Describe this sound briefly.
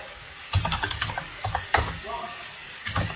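Typing on a computer keyboard.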